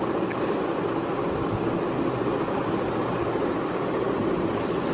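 Steady low background hum, with a few faint ticks and rustles of trading cards and their foil pack being handled.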